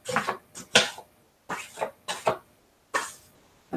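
Paper sheets and card being handled and tossed aside, heard as a string of short, irregular rustles and flaps.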